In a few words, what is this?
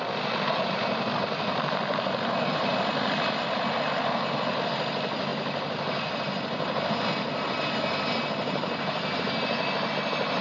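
rotors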